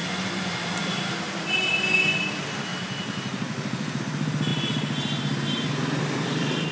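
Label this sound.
motorcycle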